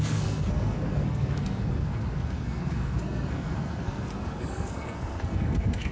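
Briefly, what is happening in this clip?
Low rumble of wind on the microphone and street traffic while cycling along a city street.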